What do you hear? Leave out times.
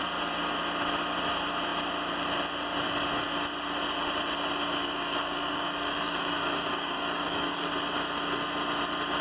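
Timberking 2000 band sawmill running steadily, its engine and band blade sawing through an eastern white pine log.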